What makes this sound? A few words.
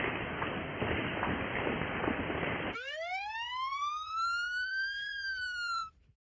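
siren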